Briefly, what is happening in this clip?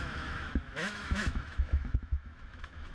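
Enduro dirt bike engine revving up and down as the bike is ridden hard along a rough dirt trail, heard from a helmet-mounted camera, with frequent knocks, rattles and buffeting from the bumps.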